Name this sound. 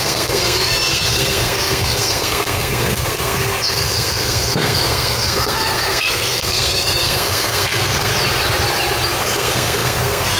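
birds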